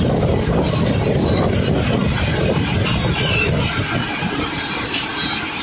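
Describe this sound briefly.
Self-loading concrete mixer truck running with its drum turning, as sand and gravel pour out of the drum down the chute in a steady noisy rush.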